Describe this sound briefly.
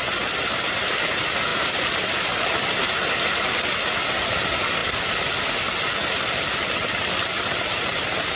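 Heavy rain falling steadily, a loud, even hiss with no break.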